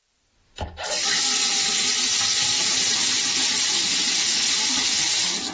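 A click just under a second in, then water from a sink tap running steadily into the basin. The flow stops near the end.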